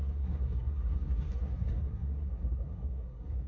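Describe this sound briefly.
Land Rover Discovery 200Tdi turbo-diesel four-cylinder running under way, heard from inside the cab as a steady low drone with road noise and a few knocks over the rough dirt road.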